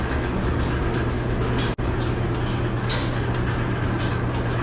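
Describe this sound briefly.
Goat milking machine running: the vacuum system gives a steady low hum under a constant hiss, with the pulsators clicking and hissing in a regular rhythm.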